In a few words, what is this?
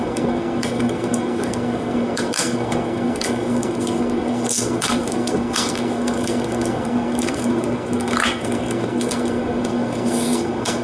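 electric screwdriver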